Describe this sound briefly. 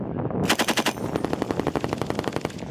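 M240B 7.62 mm belt-fed machine guns firing on full auto.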